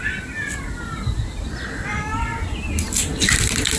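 A cat meowing faintly a few times, short cries that bend in pitch, followed by a second or so of crackling and scraping near the end as the cat scrambles over the wall top into the foliage.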